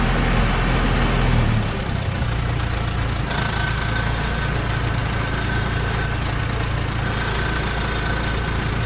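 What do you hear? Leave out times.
Diesel engine of a loaded logging truck running steadily at idle.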